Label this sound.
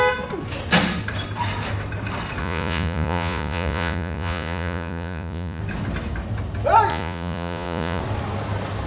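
car horn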